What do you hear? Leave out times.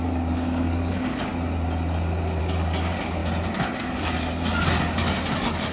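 Hitachi EX200 excavator's diesel engine running steadily under working load.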